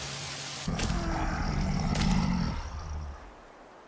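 A huge tiger-like beast's deep, growling roar. It starts suddenly about a second in and dies away after about two and a half seconds.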